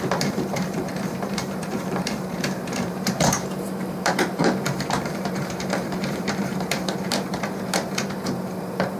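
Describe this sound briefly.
A small screwdriver working screws into a plastic fitting on a carbon tube.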